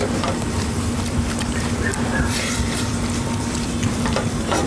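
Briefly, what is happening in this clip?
A spatula stirring risotto in a stainless steel pot, a steady run of quick scrapes and wet churning of the rice in stock and cream, over a constant low hum.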